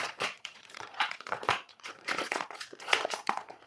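Stiff clear plastic blister packaging crinkling and crackling as hands pull and bend it apart, in a rapid, irregular string of crackles.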